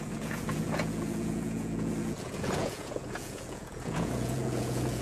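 Second-generation Dodge Ram pickup's engine pulling steadily off-road, heard from inside the cab. The engine note drops away about two seconds in and comes back strongly about four seconds in.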